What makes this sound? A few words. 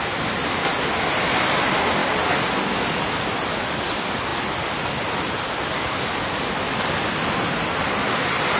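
garden ambience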